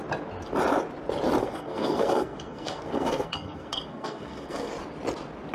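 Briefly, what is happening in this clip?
Eating utensils clinking, knocking and scraping against bowls and a pot of noodle soup during a meal, in irregular short clicks throughout.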